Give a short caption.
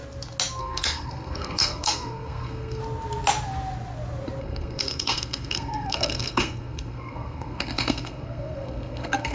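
Raw celery stalks eaten close to the microphone.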